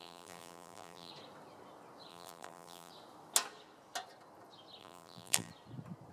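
Open-ended spanner working a rusty radiator retaining bolt loose: two sharp clinks about two seconds apart, with a few lighter taps between.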